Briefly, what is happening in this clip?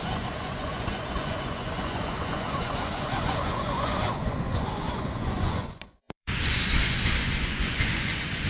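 Electric motors and gearboxes of radio-controlled scale crawlers whining as they drive, the pitch wavering up and down.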